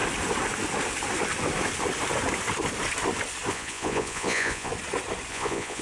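Horses' hooves splashing and sloshing through shallow water, a continuous uneven patter of splashes from several horses walking and trotting. A brief high-pitched cry stands out about four and a half seconds in.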